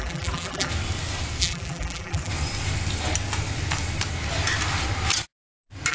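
Gas stove burner flame rumbling steadily under an iron tawa, with light taps and scrapes as a roti is flipped and pressed with a spatula. The sound cuts out for a moment about five seconds in.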